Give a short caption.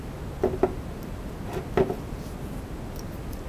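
Light clicks and knocks from handling a small flexible magnetic base dial-indicator holder, its jointed arm and knobs moved in the hand.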